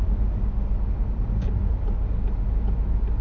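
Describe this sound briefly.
Steady cabin noise of a car cruising on a motorway: a constant deep rumble of tyres, wind and engine with a faint hum.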